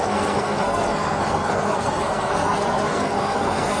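QST3000D stone-quarrying chain saw running steadily with its chain cutting down into a stone block while squaring it: a continuous loud grinding over a low, even machine hum.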